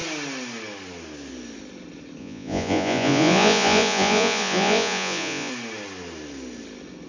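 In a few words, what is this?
chainsaw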